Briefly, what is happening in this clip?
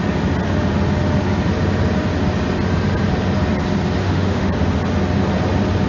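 AQ6 hydraulic drum cutter on a Komatsu PC650 excavator cutting into shale and medium-hard limestone, together with the excavator's diesel engine and hydraulics running under load: a loud, steady grinding din over a deep hum.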